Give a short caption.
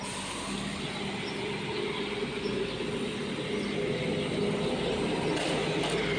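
Motor vehicles passing.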